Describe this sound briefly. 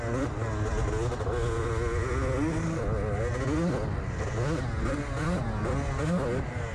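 Honda CR250 two-stroke motocross engine revving hard under load, its pitch climbing and dropping again and again as the rider works through the gears.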